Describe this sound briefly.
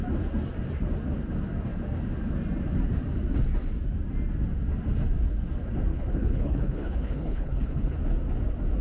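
New York City subway N train car running along the track, a steady loud rumble of wheels on rail heard from inside the car, with a few faint clicks.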